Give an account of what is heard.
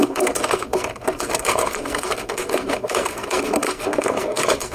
Sound effects > Objects / House appliances
GAMEMisc-Blue Snowball Microphone Desktop Pinball, Being Played Nicholas Judy TDC
Desktop pinball being played.
desktop, Blue-Snowball, pinball, Blue-brand, play, foley